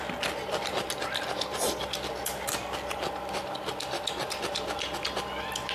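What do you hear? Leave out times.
Close-miked chewing and mouth sounds of a person eating by hand, crunching raw cucumber slices. It comes as a rapid, irregular run of small wet clicks and crunches.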